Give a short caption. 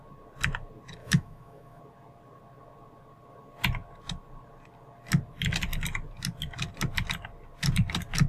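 Typing on a computer keyboard in quick bursts of keystrokes.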